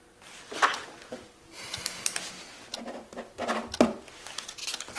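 Pen scratching on paper and papers rustling on a desk, in short irregular strokes, with a few sharp clicks near the end.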